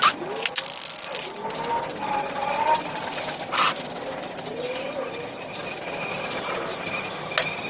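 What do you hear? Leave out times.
Aerosol can of clear coat being handled and sprayed.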